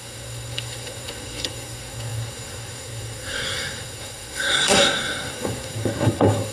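Metal tools clinking and knocking on a mower's hydrostatic gearbox during an oil drain: a short scrape, then one sharp, ringing metallic clank about five seconds in, followed by a few quicker knocks. A faint low hum sits underneath.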